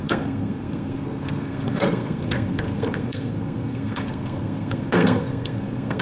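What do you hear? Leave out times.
Small metal parts of a turntable's sheet-metal chassis clicking and ticking as hands and pliers work them loose.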